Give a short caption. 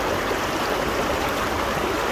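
River water flowing in a steady rush.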